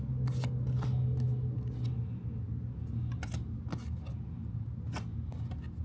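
Disney Lorcana trading cards being flipped through by hand, one card slid from the back of the stack to the front after another: irregular short clicks and slides of card stock, over a low steady hum.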